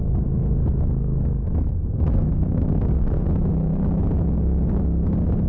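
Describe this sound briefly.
Yamaha FZ-07's parallel-twin engine with a Two Brothers aftermarket exhaust, running steadily under way with wind noise over the microphone.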